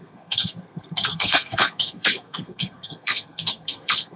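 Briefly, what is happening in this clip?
Typing on a computer keyboard.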